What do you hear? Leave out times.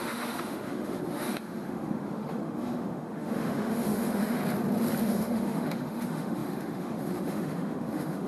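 Plastic produce bags rustling close to the microphone as they are handled and put into a plastic shopping basket.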